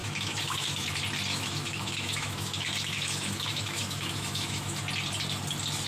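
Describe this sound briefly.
Chicken pieces deep-frying in hot oil in an aluminium wok.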